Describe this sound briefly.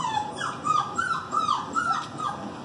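Dog whining.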